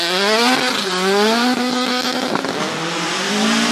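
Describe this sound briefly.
Ford Escort Mk2 rally car's 2.5-litre Millington four-cylinder engine.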